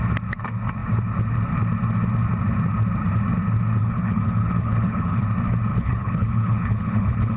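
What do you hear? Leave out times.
Wind rushing over a bike-mounted camera's microphone at racing speed, a loud steady rumble.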